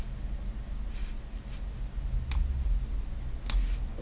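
Computer mouse clicking: a few sharp single clicks, a second or more apart, over a low steady hum.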